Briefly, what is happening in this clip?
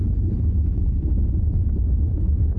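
Cabin noise of a car driving on an unsealed dirt road: a loud, steady low rumble of tyres and engine, with a few faint knocks and rattles.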